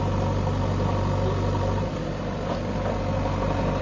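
Diesel engines of JCB backhoe loaders running steadily, their low hum easing briefly about two seconds in.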